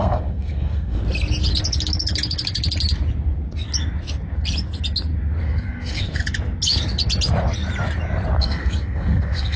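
A flock of lovebirds chirping over a low steady hum. About a second in comes a rapid run of high, shrill chirps lasting nearly two seconds, followed by scattered short chirps and a brief cluster about seven seconds in.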